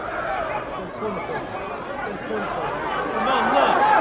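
Football crowd in the stands: many voices talking and calling out at once, none clearly made out, growing louder near the end.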